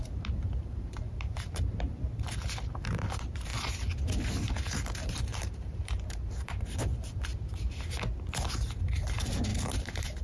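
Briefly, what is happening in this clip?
Folded origami paper rustling and crinkling faintly as fingers tuck the units of a modular paper star together and press their creases, in many short scratchy rustles and ticks.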